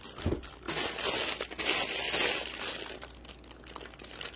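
Plastic poly mailer bag crinkling as it is pulled out of a cardboard shipping box and handled. It is loudest between about one and two and a half seconds in, then softer.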